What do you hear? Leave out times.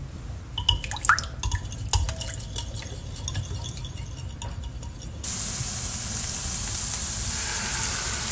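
A wire whisk clinks and taps against a glass bowl as eggs are beaten.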